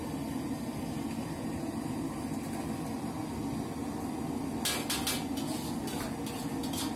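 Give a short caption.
Steady rush of a gas wok burner.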